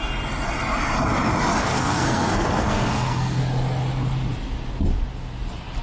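A vehicle passing on wet pavement: tyre hiss swells and fades over about four seconds with a steady low engine hum under it. A single sharp knock about five seconds in.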